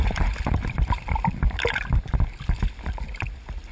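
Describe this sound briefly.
Sea water sloshing and slapping against a diver's camera at the surface in a choppy swell: a loud rush of water as it breaks the surface.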